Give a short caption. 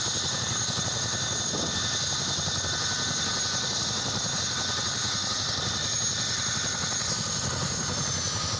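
Boeing CH-47 Chinook tandem-rotor helicopter running on the ground with its rotors turning: steady high turbine whine from its twin turboshaft engines over a rumbling rotor noise.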